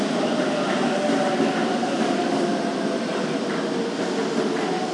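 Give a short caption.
Keikyu electric train slowing down. The motor whine falls slowly in pitch and the rumble of the running gear fades.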